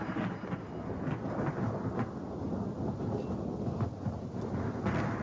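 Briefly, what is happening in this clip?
Steady rain with low rolling thunder, a dense rumbling wash.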